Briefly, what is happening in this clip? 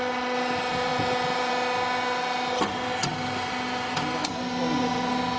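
Sawdust wood-block press machine running: a steady machine hum with scattered clicks and knocks, the hum dropping away briefly a few times.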